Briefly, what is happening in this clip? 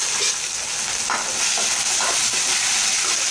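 Chopped onions, curry leaves and whole spices sizzling steadily in hot oil in a steel pot, with a few scattered scrapes and clicks as they are stirred.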